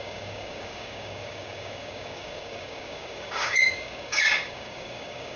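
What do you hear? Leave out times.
Light bulbs being screwed into their sockets: a few short scrapes.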